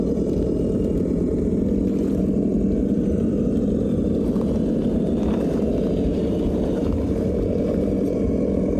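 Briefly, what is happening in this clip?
Traxxas TRX-4 scale RC crawler's electric motor and gearbox running with a steady whine as it crawls over rocks and gravel.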